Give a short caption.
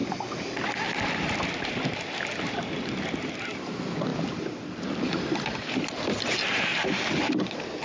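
Water lapping against a plastic fishing kayak's hull, with a few sharp clicks and knocks from handling the baitcasting rod and reel.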